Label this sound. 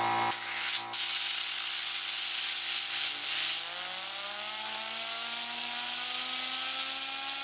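air blow gun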